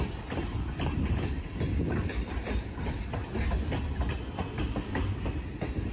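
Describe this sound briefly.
Freight train of tank cars rolling past: steel wheels clicking over the rail joints above a steady low rumble.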